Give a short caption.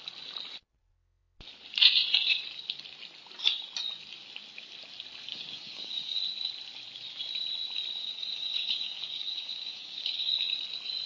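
Duck curry simmering in a wide pan, its gravy bubbling with a steady, fairly high hiss.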